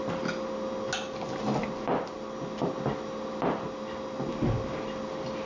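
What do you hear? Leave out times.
A metal utensil knocking and scraping against a glass baking dish as a square of chilled Rice Krispies treat is pried out.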